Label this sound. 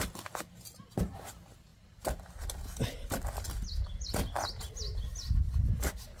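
chopping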